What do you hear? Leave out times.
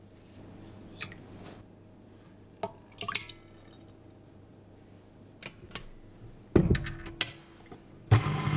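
Light clinks and taps in a stainless steel mixing bowl.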